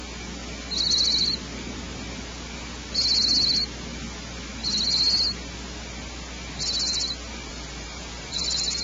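Barn owl nestlings giving their rasping, hiss-like 'snore' calls, the food-begging call of young barn owls. The calls come five times, each about half a second long, roughly every two seconds over a faint steady hum.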